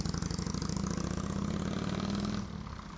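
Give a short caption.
Harley-Davidson trike's V-twin engine running as the trike pulls away.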